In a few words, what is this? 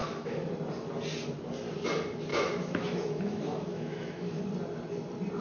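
rustling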